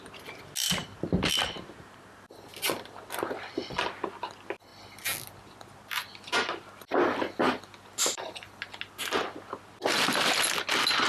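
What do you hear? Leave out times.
Hands handling small engine parts and wiring on a steel workbench: scattered clicks and knocks.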